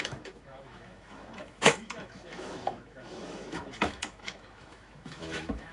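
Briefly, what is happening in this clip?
Wooden galley drawers and locker doors on a sailboat being opened and shut, with a series of knocks and clicks from their push-button catches and wood.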